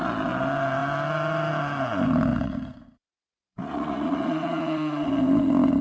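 A deep animal roar heard twice, each call about three seconds long and pitched low and steady with a bend at the end. The second call is nearly a copy of the first, as if the same roar were replayed.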